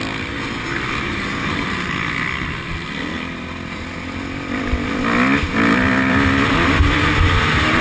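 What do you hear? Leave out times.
Motocross bike engine heard from onboard.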